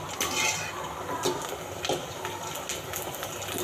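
A metal fork clinking and scraping against a metal kadai while pani puri puris fry in oil, with a faint frying sizzle underneath. The clicks come at irregular moments, a few each second.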